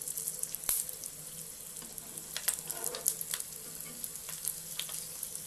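A sesame ball deep-frying in hot oil: a steady sizzle with small crackling pops, and a single sharp click about half a second in.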